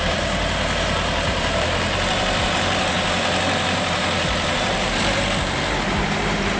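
Trakstar 545 tractor's diesel engine running steadily while its hydraulics raise a tipping trailer full of mud to unload it.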